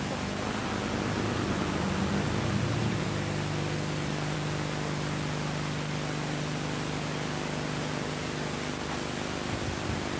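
Steady hiss and low hum of worn VHS camcorder audio, with the rumble of cars rolling slowly past underneath; the low sound gets louder and rougher near the end.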